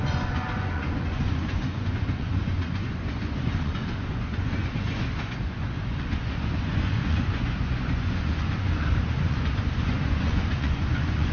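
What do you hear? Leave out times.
Freight train rolling past, a steady low rumble of railcar wheels on the rails with some clickety-clack.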